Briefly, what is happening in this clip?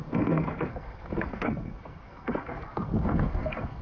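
Irregular gusts of wind on the microphone and water sloshing and slapping against a kayak's hull on a choppy sea.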